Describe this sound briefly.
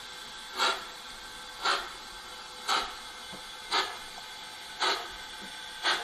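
Simulated steam-exhaust chuffs from the sound decoder of a Gauge 1 (1:32) model of a Prussian T3 / class 89 tank locomotive running at slow speed.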